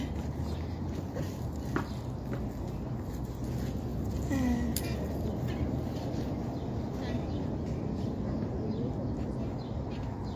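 Steady background hum with faint, distant voices and a few light clicks.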